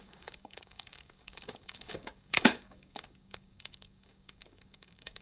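Paper rustling as the pages of a book are turned over, with scattered small ticks and one louder rustle just before two and a half seconds in.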